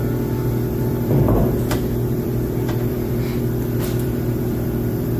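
Steady low electrical hum of equipment, with a brief bump about a second in and a few faint clicks.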